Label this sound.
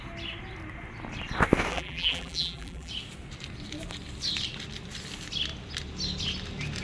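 birds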